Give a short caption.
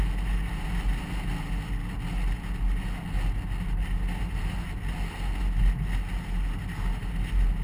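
Car driving along at a steady speed: a low engine drone with tyre rumble and wind noise.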